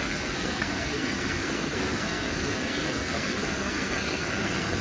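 Shallow rocky stream running over stones in a riffle: a steady rush of water.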